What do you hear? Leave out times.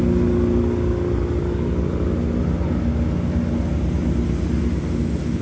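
Diesel train engine running loud and steady as the train pulls away.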